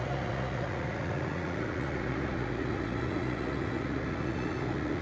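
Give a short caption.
Toyota Innova petrol engine running steadily at a raised speed of about 3000 rpm, held at the point past which it will not rev. The mechanic traces this to the mass airflow (MAF) sensor reading abnormally high.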